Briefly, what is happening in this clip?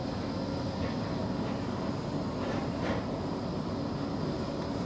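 Blackpool tram running along the tramway: steady wheel-on-rail running noise with a few faint clicks.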